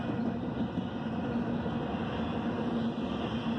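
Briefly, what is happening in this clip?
Double-stack intermodal container train rolling past at steady speed: a continuous rumble and rattle of steel wheels on the rails, with a steady low hum under it.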